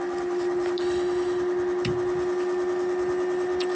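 A steady, unchanging hum at one mid pitch, with a few faint ticks over it.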